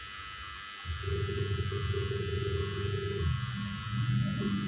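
A quiet pause with only a faint steady hum and hiss in the background.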